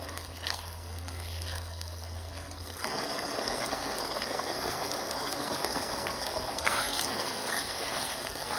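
Tomato-based ground-pork sauce simmering in a pan while a spatula stirs through it, with a few light scrapes. About three seconds in the sound grows fuller and louder.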